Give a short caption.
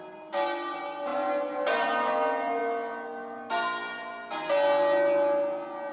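Ring of five hand-rung church bronze bells in B-flat, cast by Felice Bizzozero of Varese in 1859, swinging full circle on their wheels in a full peal.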